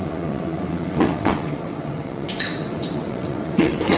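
A few short knocks and clinks of kitchen pots and utensils, about six in all and the loudest about three and a half seconds in, over a steady background noise.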